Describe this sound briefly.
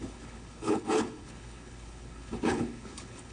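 A plastic DC power jack and a laptop motherboard rubbing and knocking together in hand as the jack's pins are worked back into the board.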